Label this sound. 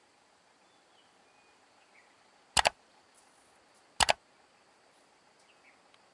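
bang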